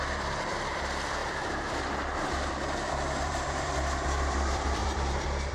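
Boeing 737-800's CFM56-7B turbofan engines as the jet flies low overhead on landing approach: a steady, loud engine roar.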